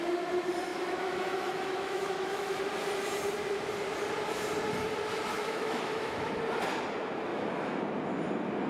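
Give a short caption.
81-717/714 'Nomernoy' metro train accelerating away from the platform: its traction motors whine, rising steadily in pitch, over the running noise of the wheels on the rails.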